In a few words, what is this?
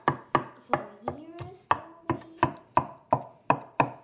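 knife chopping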